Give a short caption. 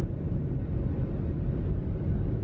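Steady cabin noise inside a Boeing 737 on the runway: the jet engines and the low rumble of the aircraft rolling on the ground, with a faint steady hum over it.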